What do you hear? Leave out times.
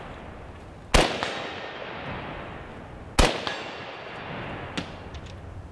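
Yugoslavian M59/66 SKS semi-automatic rifle firing 7.62×39 mm rounds.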